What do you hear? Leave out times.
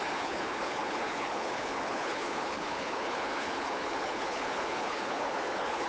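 Loud, steady aircraft and ramp-equipment engine noise.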